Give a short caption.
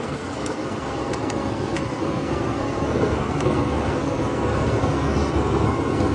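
Open game-drive vehicle driving along a rough dirt track.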